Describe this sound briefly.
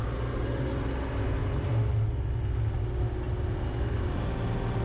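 Takeuchi TB035 mini excavator's diesel engine running steadily under hydraulic load as it digs and tracks.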